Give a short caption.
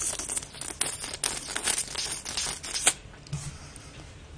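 Close-miked wet licking and sucking on a swirled twist lollipop.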